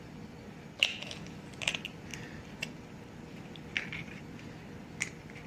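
Eggshells cracking and clicking as eggs are separated by hand: a sharp crack about half a second in, then several lighter clicks and taps of shell.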